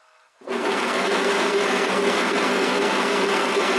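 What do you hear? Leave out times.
Brother overlocker (serger) stitching a seam in knit fabric.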